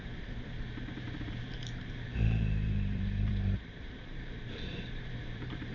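German shepherd growling low when touched while chewing a rawhide: one steady growl of about a second and a half, starting about two seconds in, and another starting just before the end. It is the sign of his upset at being handled while he eats.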